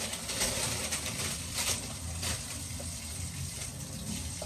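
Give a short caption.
Kitchen tap running steadily into a stainless steel sink as vegetables are rinsed under the stream, with frequent knocks and rustles of produce and plastic packaging being handled.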